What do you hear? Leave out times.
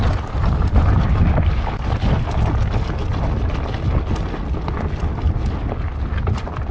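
Fatbike riding over a rocky gravel track: tyres crunching on stones and the bike rattling in many sharp clicks, under a heavy low rumble of wind and vibration on the handlebar-mounted GoPro microphone.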